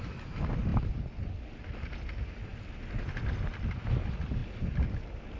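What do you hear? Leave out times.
Mountain bike riding a rough dirt trail: wind buffeting the microphone over a steady rumble, with irregular knocks and rattles from the bike over the ground.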